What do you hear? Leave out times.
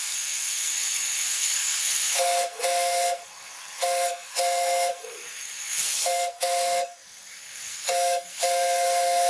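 Miniature locomotive's two-note chime whistle, built to the A4/Britannia drawing, test-blown on compressed air.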